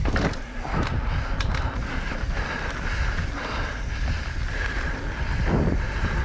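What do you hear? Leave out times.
Mountain bike rolling fast over a concrete channel wall: tyres rumbling on the concrete and the bike knocking and rattling over bumps.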